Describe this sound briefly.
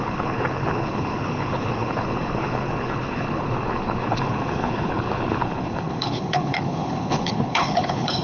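A small saucepan of water at a rolling boil on a canister gas camp stove, with a steady bubbling hiss.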